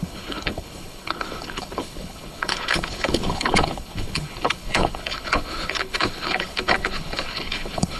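A white PVC-pipe rod holder being jammed down between riverbank rocks: irregular knocks, clacks and scrapes of the plastic pipe against stone and of loose rocks shifting. The sharpest knock comes about four and a half seconds in.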